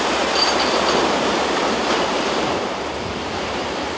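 Small waves breaking and washing up on a sandy beach, a steady surf that eases slightly toward the end.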